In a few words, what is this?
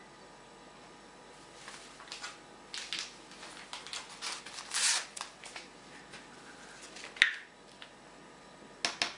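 handling noise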